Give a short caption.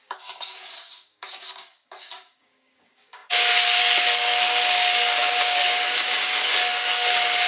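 Carbide scraper stripping paint and old varnish from a wood-veneer dresser top.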